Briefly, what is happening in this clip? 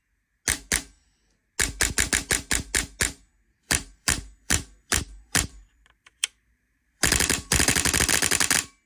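Gate Pulsar D dual-solenoid HPA airsoft engine firing: short full-auto bursts and runs of quick single shots, each a sharp crack.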